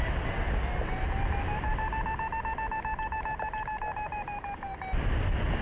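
Paragliding variometer beeping several times a second, its pitch rising and then levelling off, the sign of the glider climbing in a thermal, over wind noise on the microphone. The beeping cuts off abruptly about five seconds in, leaving the wind louder.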